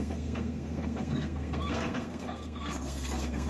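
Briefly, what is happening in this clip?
Volvo crawler excavator working in rocky ground: its diesel engine runs steadily under load, easing off briefly a few times.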